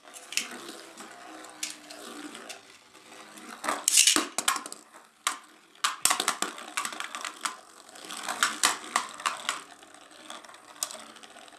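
Two Beyblade spinning tops, Victory Valtraek and Xeno Xcalibur, whirring and scraping around a plastic basin, clattering against each other and the basin wall in sharp hits. The loudest hit comes about four seconds in, and the clashing thins out near the end.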